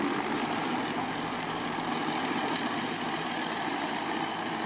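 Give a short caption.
Kubota L-series tractor's diesel engine running steadily while driving a rotary tiller.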